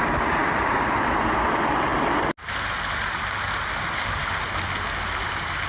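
Steady rushing outdoor background noise that drops out for an instant about two seconds in, then goes on as a quieter, even hiss with a faint steady high tone.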